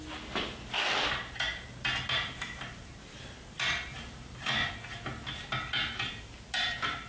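Allen key clicking and clinking against the metal clamp of a motorcycle-style brake lever as the lever is tightened onto a hydraulic lift pump's handle: a string of separate light metallic clicks, irregularly spaced.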